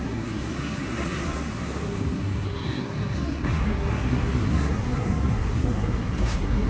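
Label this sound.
vehicle engine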